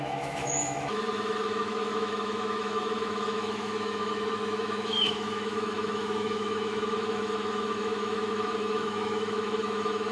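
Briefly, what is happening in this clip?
Incubator fan motor running with a steady hum.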